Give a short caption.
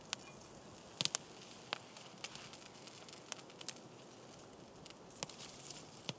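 Wood campfire crackling: irregular sharp pops and snaps over a faint steady hiss.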